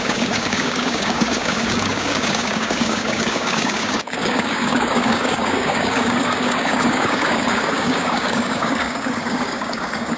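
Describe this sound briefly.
Water gushing loudly and steadily along a small field irrigation channel.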